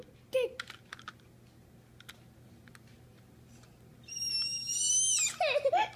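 A toddler's short grunting sounds and a few small clicks of a plastic toy motorcycle being handled, then, about two-thirds through, a long high-pitched squeal that drops in pitch at its end and breaks into short fussing cries.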